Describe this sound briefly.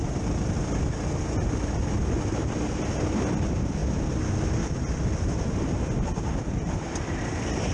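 Go-kart driven at speed, heard from a camera mounted on the kart: its engine running under steady load, mixed with heavy wind rush over the microphone.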